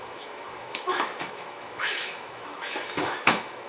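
Scattered light knocks and rustles of hollow plastic play balls being tossed and handled inside a nylon pop-up play tent, starting about a second in, with a sharper knock near the end.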